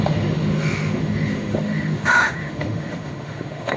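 A crow cawing: faint calls about a second in, then one loud caw a little past halfway. A few light clicks near the end.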